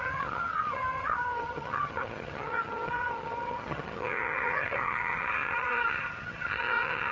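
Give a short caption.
A puppy whining and whimpering in high, wavering cries that go on almost without pause.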